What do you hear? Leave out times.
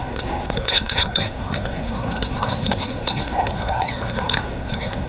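A spoon stirring a thick egg-yolk and coffee mixture in a small glass jar, scraping and clinking irregularly against the glass.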